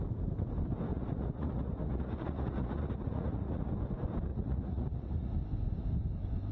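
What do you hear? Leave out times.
Wind rushing over the microphone and the road and engine noise of a motorcycle ridden at speed, steady throughout.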